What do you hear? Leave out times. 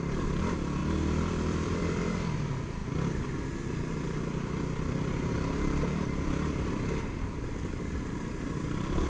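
Yamaha WR250R's 250 cc single-cylinder four-stroke engine running on a dirt trail, its revs rising and falling with the throttle. A few sharp knocks from the bike going over rough ground.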